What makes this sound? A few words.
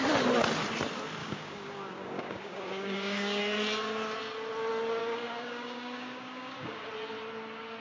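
race car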